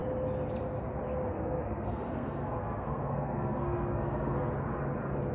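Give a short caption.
Woodland ambience: a steady low drone of distant engines.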